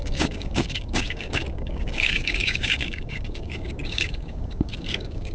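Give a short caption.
Bundle of fresh leafy herbs rustling and slapping as it is swept and patted over a person's back, shoulders and hair. Many quick leafy swishes and taps come in irregular runs.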